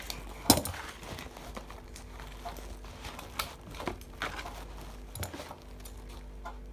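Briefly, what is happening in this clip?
Scissors snipping and plastic packaging crinkling, in scattered sharp clicks and rustles at irregular intervals, as the threads sewing a doll's hair to the plastic packaging insert are cut.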